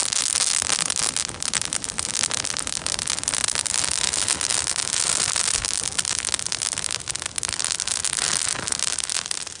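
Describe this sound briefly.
A brush pile of branches burning, crackling and hissing.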